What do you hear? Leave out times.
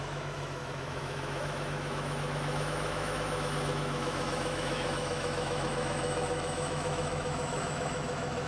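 Engine of a ZIL six-wheel-drive trial truck pulling slowly through a ditch.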